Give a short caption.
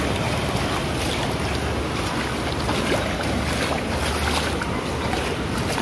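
Floodwater sloshing and splashing as someone wades through a waterlogged street, with steady wind rumble on the microphone.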